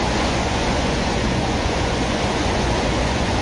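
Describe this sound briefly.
Steady, even rushing of water in a lock chamber while the lock gates are shut around a barge.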